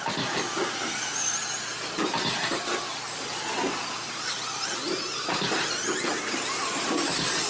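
Electric short-course RC trucks racing on a dirt track: thin, high motor whines rising and falling as the trucks speed up and slow down, over a steady hiss of tyres on dirt, with a few short knocks.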